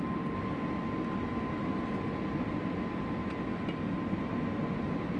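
Steady cabin noise of an Airbus A320 in descent: an even rush of engine and airflow noise with a thin steady high hum over it.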